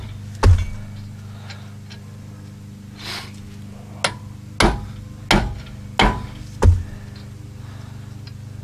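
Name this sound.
sledgehammer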